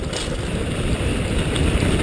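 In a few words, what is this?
mountain bike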